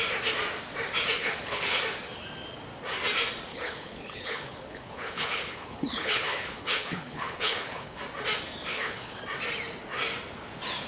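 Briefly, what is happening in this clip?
Tropical forest ambience: a dense, continuous chorus of short, rapid animal calls with a steady high-pitched whine behind it.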